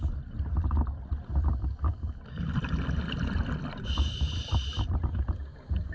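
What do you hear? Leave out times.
Scuba diver breathing through a regulator, heard underwater.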